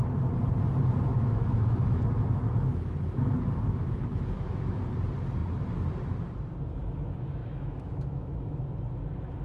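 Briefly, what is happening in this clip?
Steady road and engine noise heard from inside a moving car.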